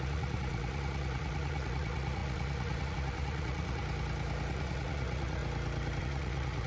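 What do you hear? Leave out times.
Continental IO-520-BB air-cooled six-cylinder engine of a 1949 Ryan Navion running steadily at low speed on its first run after installation, its propeller turning.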